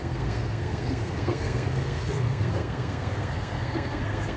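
Mercedes truck's diesel engine idling, a steady low rumble that does not change.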